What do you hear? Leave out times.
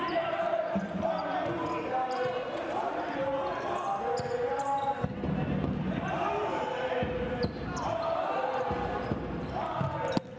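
Futsal play in an indoor hall: players' voices calling and shouting across the court.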